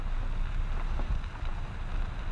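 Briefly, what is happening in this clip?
Wind buffeting the microphone: a loud, steady rumble that flutters in the bass.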